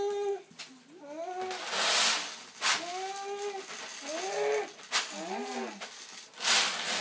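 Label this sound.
cat food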